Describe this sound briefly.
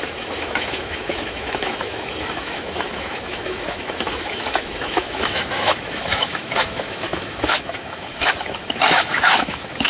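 A steady, high-pitched insect drone runs throughout.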